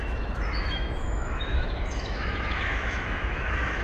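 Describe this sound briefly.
Harsh, raspy bird calls repeated over and over throughout, over a steady low background rumble.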